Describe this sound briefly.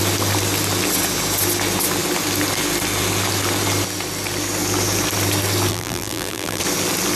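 Thick, milky chicken-pastel sauce bubbling at a simmer in a stainless steel pot, as it cooks down and thickens.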